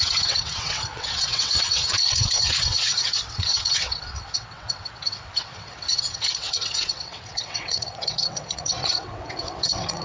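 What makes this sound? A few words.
dog tags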